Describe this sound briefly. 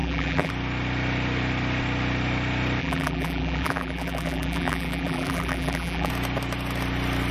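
Wire-feed welder welding continuously: a steady electrical hum under the crackle and spatter of the arc. The weld fixes a rusted, spinning truck-bed bolt to the bed so that its nut can be wrenched off.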